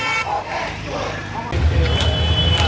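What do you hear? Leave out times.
Vehicle horns tooting in street traffic over crowd voices.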